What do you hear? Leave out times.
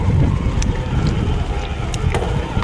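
Mountain bike descending a dirt forest trail: wind rushing over the camera microphone, with tyre noise on dirt and stones and scattered clicks and rattles from the bike over bumps.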